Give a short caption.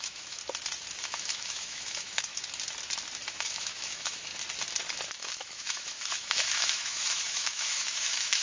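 Freshly added rice frying with onion and egg in oil in a steel pan on a gas stove, sizzling steadily with scattered crackles and clicks.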